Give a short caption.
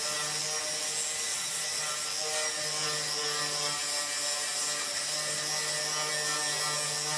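Corded electric sander running steadily against the steel body panels of a car shell, stripping the paint, with a constant motor whine.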